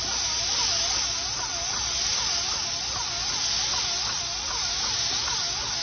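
Airless paint spray gun hissing steadily as it sprays paint onto a stucco wall. A fainter tone sweeps up and down about twice a second under the hiss.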